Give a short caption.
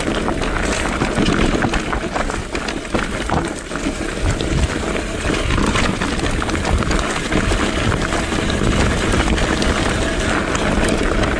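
Electric mountain bike riding over a rocky, loose-stone trail: tyres crunching on gravel and the bike clattering and knocking over rocks, with a continuous low rumble.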